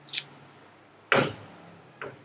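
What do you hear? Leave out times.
Pen writing on paper: faint, scattered scratches and small ticks of the pen tip.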